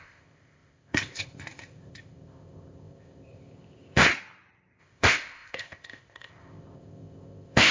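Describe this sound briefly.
Rossi RS22 .22 LR semi-automatic rifle firing slow single shots.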